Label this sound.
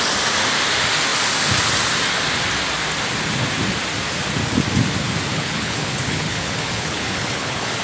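rain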